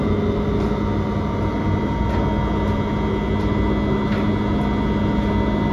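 Volleyball serving machine's electric motors running steadily, a hum with a held whine, with a few faint light ticks.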